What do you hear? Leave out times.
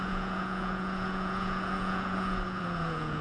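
Jet ski engine running steadily under way.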